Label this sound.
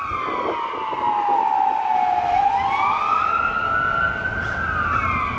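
siren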